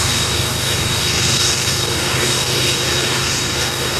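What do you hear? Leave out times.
BNSF diesel locomotives working upgrade with a loaded oil train: a steady, deep engine drone with a thin high whine, slowly fading.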